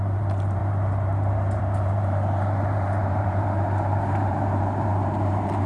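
Inland cargo barge's diesel engine running under power for a turning manoeuvre close by: a steady deep hum under a broad even rush.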